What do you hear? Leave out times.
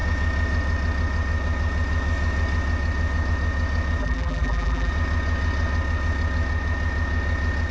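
Bergepanzer 2 armoured recovery vehicle's V10 diesel engine idling steadily with its crane boom raised. A deep even throb carries a thin steady high whine over it.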